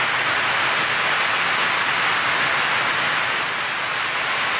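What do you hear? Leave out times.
Heavy rain pouring and splashing onto wet ground, a steady dense hiss of drops. The level drops abruptly a couple of times.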